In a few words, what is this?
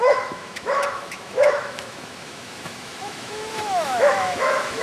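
dog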